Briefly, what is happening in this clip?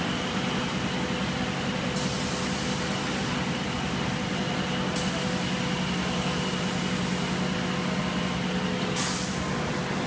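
Double-layer vacuum vibrating terrazzo tile making machine running with a steady hum.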